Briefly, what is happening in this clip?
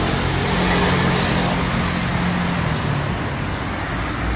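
Street traffic.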